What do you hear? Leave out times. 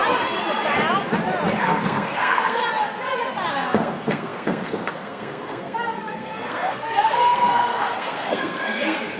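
Basketball being dribbled on a hardwood gym floor.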